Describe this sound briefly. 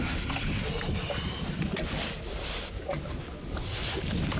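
Big gold conventional reel and bent rod under load while fighting a large white sturgeon.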